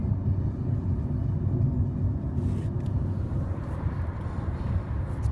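Steady low rumble of a car's engine and road noise heard inside the cabin while driving. A few brief rustles and clicks come about two and a half seconds in and again near the end, as the phone is moved around.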